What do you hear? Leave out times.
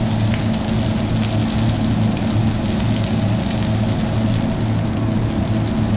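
Food sizzling on a hot flat-top griddle over a steady low hum.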